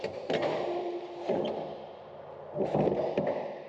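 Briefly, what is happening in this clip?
Metal semi-trailer swing doors being handled and shut, with knocks, scrapes and thuds.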